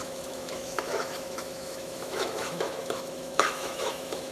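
Steel spatula stirring and scraping mutton and thick masala around a frying pan, over a light sizzle of frying. Irregular scrapes and taps against the pan come through, the loudest about three and a half seconds in, with a faint steady hum underneath.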